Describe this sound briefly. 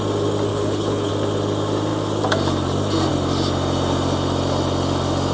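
Digger (excavator) engine running steadily as it digs a trench, its note shifting slightly a few times as the load changes, with a few brief knocks.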